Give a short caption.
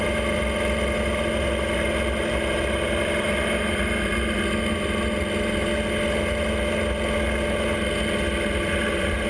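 Motorcycle-and-sidecar outfit's engine running steadily at road speed, with a constant low rush of wind and road noise.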